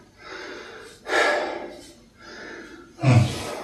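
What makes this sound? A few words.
breathing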